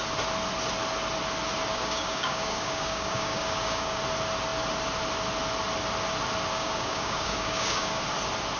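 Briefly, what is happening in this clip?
Inside a tram at a standstill: a steady hum with a constant high whine.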